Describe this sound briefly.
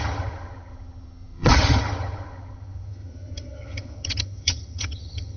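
Mauser 1910 pocket pistol in .25 ACP firing six single shots, each with a short echoing tail.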